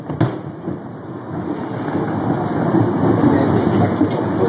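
A firework shell bursting in the distance with one sharp bang about half a second in. Then comes a steady rumble of outdoor city background noise that slowly grows louder.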